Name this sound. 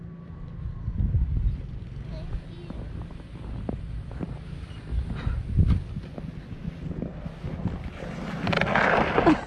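sled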